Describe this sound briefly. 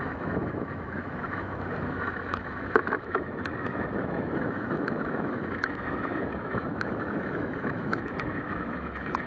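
Riding noise picked up by a bicycle-mounted camera on wet city streets: a steady rush of tyre and road hiss, wind on the microphone and passing car traffic, with scattered small clicks and knocks.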